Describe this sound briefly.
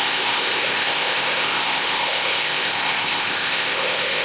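Band sawmill blade cutting lengthwise through a large teak log, a steady hissing saw noise.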